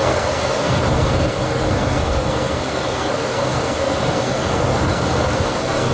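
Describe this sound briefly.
Steady flight-deck noise of a Boeing KC-135R Stratotanker: its CFM F108 turbofan engines running, mixed with the rush of air, under a constant low hum.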